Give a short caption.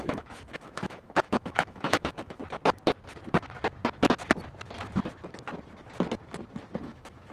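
Upholstery staples being pried out of a golf cart seat's edge with a flathead screwdriver.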